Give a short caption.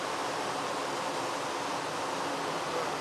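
Steady rushing of water as a canal lock chamber floods. A faint steady hum runs underneath.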